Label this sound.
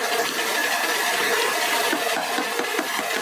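grinding wheel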